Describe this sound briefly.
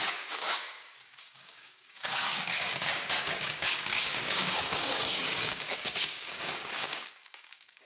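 Clear protective plastic film being peeled off a new kitchen worktop, crackling and crinkling in several pulls with short quiet pauses between.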